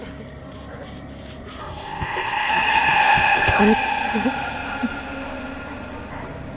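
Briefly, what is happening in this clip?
A man's distressed vocalising.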